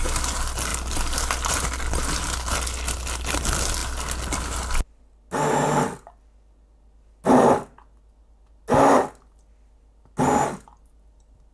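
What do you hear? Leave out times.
Crinkling and crunching from food being handled and prepared, a steady crackle over a low hum for most of the time.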